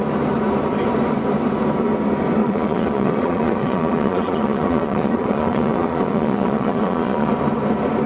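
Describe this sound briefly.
Diamond DA40 single-engine light aircraft's engine and propeller running steadily, heard from inside the cabin during a landing approach to a grass airstrip.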